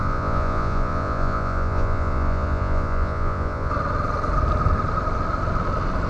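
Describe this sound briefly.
Yamaha Lander 250 single-cylinder motorcycle riding at a steady cruising pace, heard from a helmet-mounted camera. Steady low wind rumble on the microphone, with a faint engine tone that wavers slightly with the throttle.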